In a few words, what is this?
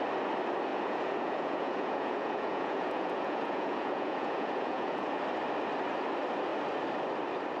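train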